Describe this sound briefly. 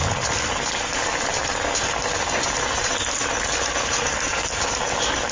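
Tapioca vada deep-frying in hot coconut oil in an iron kadai: a steady sizzle of fine crackles and bubbling.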